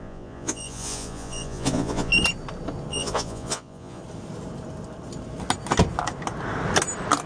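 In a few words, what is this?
power window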